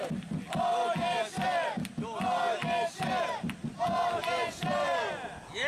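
Football supporters chanting in unison over a steady, rhythmic drum beat.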